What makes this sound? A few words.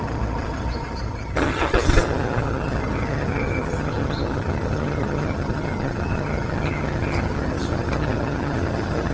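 car engine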